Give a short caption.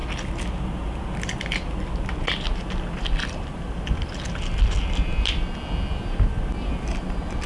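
Hard-boiled eggshells crackling and crunching as they are cracked and peeled off by hand, in many small irregular clicks.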